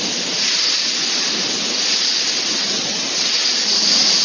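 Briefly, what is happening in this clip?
Automatic pneumatic wire mesh welding machine running: a steady hiss with shifting mechanical noise that swells and dips irregularly.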